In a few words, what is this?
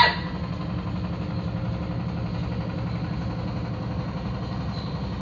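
engine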